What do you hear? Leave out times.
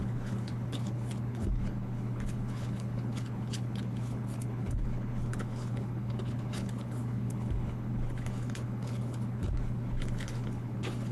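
Scattered light clicks and brief crinkly rustling from work at a desk, with a few soft thumps, over a steady low hum.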